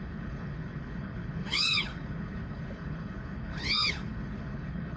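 A newborn kitten mews twice, about two seconds apart. Each mew is short and high, rising and then falling in pitch.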